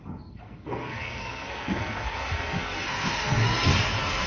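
Power saw cutting through the wooden boards of a stall wall under repair, starting about a second in as a steady high whine that grows louder.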